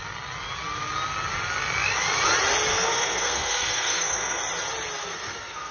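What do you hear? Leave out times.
Bosch GSB 10RE corded impact drill running with no load in plain drill mode.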